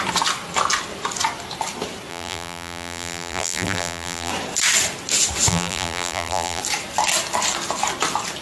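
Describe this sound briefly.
Two golden retrievers handling a plush toy: faint rustling and scattered soft clicks and taps.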